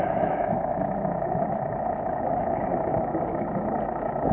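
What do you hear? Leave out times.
Underwater sound through a camera housing: a steady muffled rumble.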